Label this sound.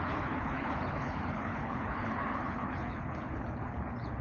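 ambient noise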